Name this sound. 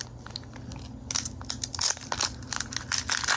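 foil wrapper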